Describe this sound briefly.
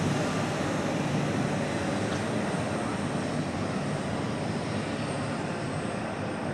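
E6 series Komachi shinkansen pulling away and accelerating out along the platform, its running noise slowly fading as it recedes.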